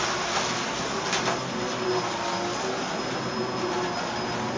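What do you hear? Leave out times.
Dyson DC04 upright vacuum cleaner running on a rug as it sucks up a pile of dirt and grit.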